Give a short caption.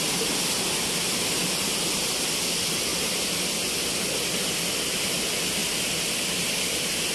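Water pouring over a low weir in a steady, unbroken rush.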